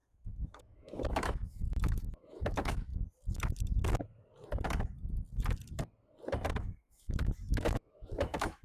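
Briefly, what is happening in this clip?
Skateboard on a wooden backyard quarter pipe: wheels rolling on the plywood, and the board clacking against the ramp's coping and slapping down on the surface during blunt kickflip attempts, in short chopped-up bursts that start and stop abruptly.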